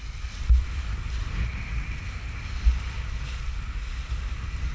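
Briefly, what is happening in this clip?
A kiteboard planing over choppy water: steady wind rumble on the microphone and rushing water, with a few sharp thumps as the board hits chop.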